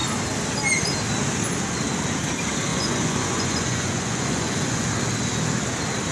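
Steady road traffic: motorcycles, scooters and cars running through a flooded street, their tyres driving through standing water.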